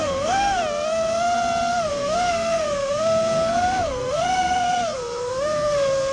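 Impulserc Alien 5-inch FPV quadcopter's brushless motors and propellers whining, heard from the camera on the quad. The pitch swings up and down repeatedly as the throttle changes, then settles to a steady whine about five and a half seconds in.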